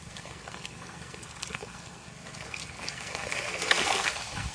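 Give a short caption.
Beach ambience: a steady low hum with several brief swells of hissing noise.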